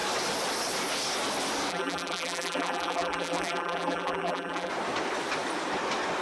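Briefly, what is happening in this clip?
Steam locomotive 621, a South Australian Railways 620-class 4-6-2, approaching with regular exhaust beats that grow louder.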